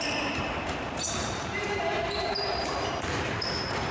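Basketball game on an indoor court: sneakers squeaking sharply on the floor several times, the ball bouncing, and players' and spectators' voices in the background.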